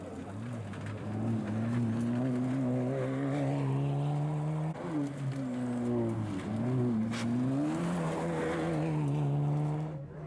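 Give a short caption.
Suzuki Swift rally car's engine at full stage pace, its pitch climbing and dropping again and again with gear changes and lifts for the bends.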